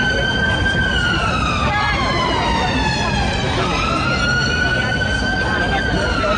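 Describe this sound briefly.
Emergency vehicle siren on a slow wail, rising, holding.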